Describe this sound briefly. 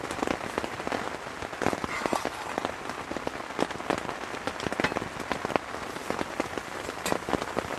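Rain pattering on a tent's fabric and clear plastic window: a steady dense hiss full of quick sharp drop ticks.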